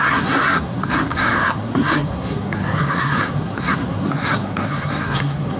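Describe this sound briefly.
Pencil sketching on a stiff shikishi art board.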